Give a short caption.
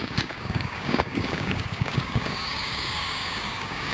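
Birds chirping and calling in short sloping chirps over an outdoor background, with scattered rustles and knocks of camping gear being handled.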